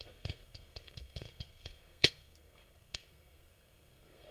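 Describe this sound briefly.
Paintball marker shots.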